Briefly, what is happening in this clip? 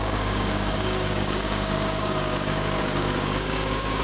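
John Deere 750 compact tractor's three-cylinder diesel engine running steadily as the loader works.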